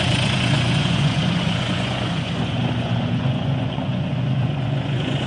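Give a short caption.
John Deere 5200 tractor's three-cylinder diesel engine running while the tractor is driven.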